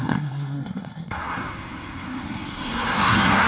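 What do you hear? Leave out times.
Rally cars on a tarmac stage road approaching and passing at speed one after another, engines revving hard through gear changes, each note rising as the car nears and dropping as it goes by. About six passes follow each other, with abrupt cuts between them.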